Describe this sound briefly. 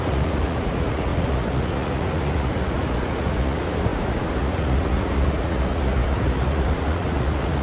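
Steady rushing noise with no distinct events, with a low rumble beneath it.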